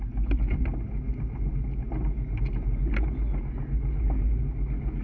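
Mercruiser 496 HO big-block V8 driving a Warlock 25 SXT catamaran under way: a steady low engine drone with the rush of water along the hull and a few short slaps as the hull meets the chop.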